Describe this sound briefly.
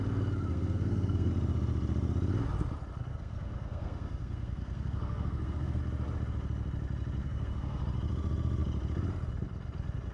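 Royal Enfield Interceptor 650's parallel-twin engine running at low speed on a gravel track.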